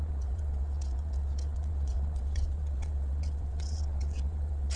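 Orange tabby cat crunching food from the ground: small, crisp, irregular clicks of chewing, over a steady low rumble.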